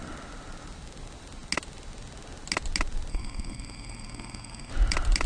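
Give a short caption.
Computer mouse clicking, mostly as double-clicks.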